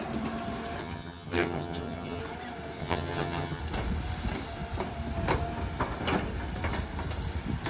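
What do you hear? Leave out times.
Caterpillar hydraulic excavator's diesel engine running under working load as the boom and arm move, with a whine that comes and goes and scattered sharp knocks.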